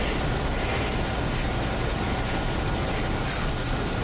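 A sheepadoodle puppy nosing and stepping about in fresh snow: a few faint, short scuffing sounds about a second apart, and a slightly longer one near the end, over a steady background noise.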